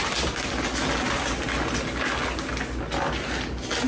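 Soft, irregular rustling and crinkling of a plastic bag of powdered sugar being handled and tipped over a mesh sieve.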